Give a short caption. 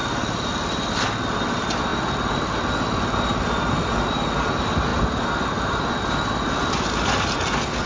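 Small chickpea threshing machine running steadily as dry chickpea plants are fed in by hand, with a few sharp knocks.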